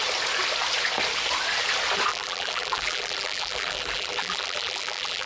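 Steady patter of falling or running water, with scattered light clicks and a few sharper knocks.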